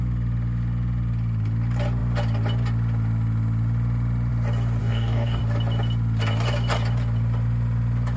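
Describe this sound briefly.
JCB 8018 mini excavator's diesel engine running steadily under work.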